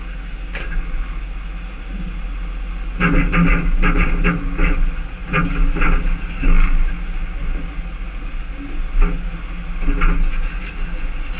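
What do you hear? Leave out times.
Tow truck engine running steadily as the truck backs slowly.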